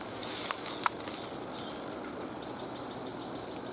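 Steady rustling of bush leaves and twigs, with two small clicks about a second in.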